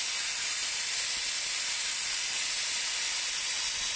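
IBELL 650 W hammer drill running steadily under load, its 6 mm bit boring into wood: a constant high whir and hiss from the motor.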